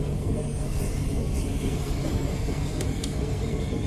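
Hot-air rework station blowing a steady low rush of air with a hum, its nozzle heating a shorted diode to desolder it from a hard-disk circuit board.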